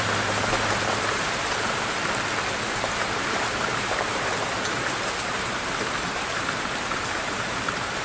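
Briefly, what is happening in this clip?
Heavy rain falling steadily, an even dense hiss of drops.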